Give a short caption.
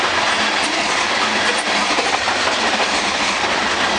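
Freight cars rolling past close by: a steady rumble of steel wheels on rail with the clatter of the cars' trucks, holding at one level throughout.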